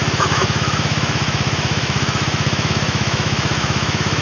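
Dirt bike engine idling steadily with an even, low pulsing beat.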